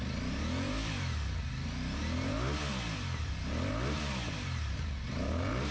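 Aprilia Tuareg 660's parallel-twin motorcycle engine idling and being revved four times, the pitch rising and falling back about every one and a half seconds.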